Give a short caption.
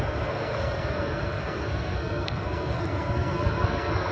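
Jet engines of a Ryanair Boeing 737 on the runway: a steady rumble with a faint whine, growing slowly louder.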